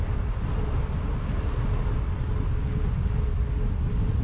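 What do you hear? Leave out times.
Wind buffeting the microphone of a camera on a moving bicycle: a steady low rumble, with a faint constant hum underneath.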